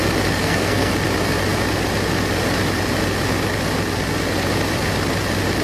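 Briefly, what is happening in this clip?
Antonov An-2's nine-cylinder radial engine and propeller at cruise, heard inside the cabin as a loud, steady drone.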